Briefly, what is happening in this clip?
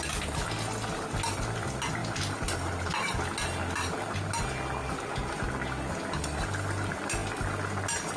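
A steel ladle clinks and scrapes against an aluminium cooking pot and its plastic lid in a string of sharp clicks.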